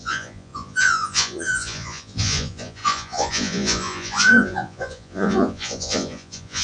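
Six-week-old Kooikerhondje puppies play-fighting, making a rapid string of short high yips and whimpers mixed with lower growling noises, along with scuffling clicks.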